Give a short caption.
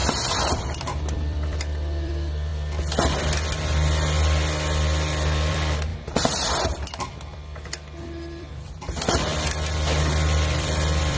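Automatic glove overlock sewing machine running with a steady hum.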